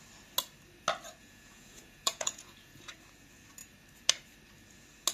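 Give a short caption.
Forks and spoons clinking against china plates and a glass serving platter during a meal: about ten sharp, irregular clicks.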